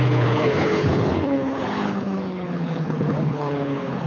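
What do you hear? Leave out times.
Historic race cars, among them a Ford Mustang Shelby and a BMW M3 E30, passing one after another through a bend. Their engines rev up and drop back through gear changes, each car's sound swelling and fading as it goes by.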